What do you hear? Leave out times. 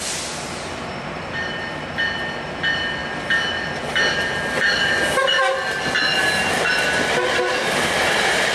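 Passenger trains rolling past at close range, a Metrolink bilevel commuter train among them: a steady rumble and rush of wheels on rail.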